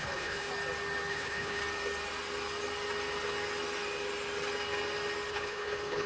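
Table saw running steadily with a constant whine while a length of timber is fed along the fence, ripping a few millimetres off its edge.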